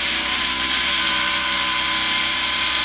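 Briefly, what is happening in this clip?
Makita 40V XGT impact drivers and impact wrenches hammering continuously while driving 10-inch, 7 mm stainless timber screws into timber.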